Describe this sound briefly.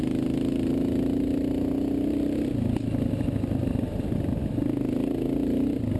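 Motorcycle engine running while riding along a dirt road, its note dipping and picking up again a few times as the speed changes.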